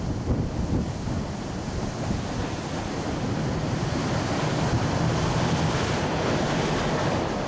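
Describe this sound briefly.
Ski boat running on open water: wind blasting the microphone and water rushing along the hull, with the carbureted engine running low underneath.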